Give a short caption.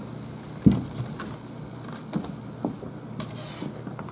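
Six-week-old kittens scampering and playing on a hardwood floor and a carpeted cat tree: scattered light taps and scuffles of small paws, with a few sharper knocks.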